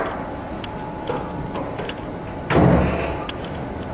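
A heavy wooden door being handled, with light clicks and steps, then one loud thud about three-quarters of the way through as the door is pushed shut.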